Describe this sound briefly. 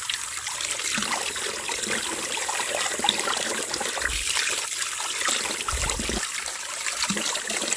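Spring water pouring from a pipe into a plastic basin of apricots in a steady splashing trickle, with hands washing the fruit in the water.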